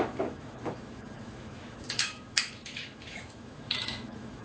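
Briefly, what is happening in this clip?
Glass bottles and shot glasses knocking and clinking against each other and the wooden table as whiskey bottles are handled and set down. There are about six sharp knocks.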